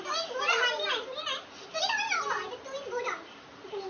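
Several girls laughing and chattering together; the laughter dies down after about three seconds.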